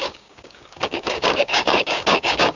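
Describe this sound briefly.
Hacksaw cutting through a thin aluminium adapter tube. The quick back-and-forth strokes come in several runs with short breaks.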